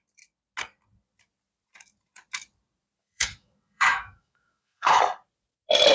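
A series of irregular sharp metallic clicks and taps from a metal tool working at a distributor as it is nudged for position, the loudest a knock about five seconds in.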